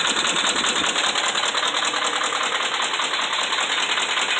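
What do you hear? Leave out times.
Dodge Ram 5.7 Hemi V8 idling with a steady, rapid knocking, which the owner puts down to worn connecting-rod and crankshaft bearings.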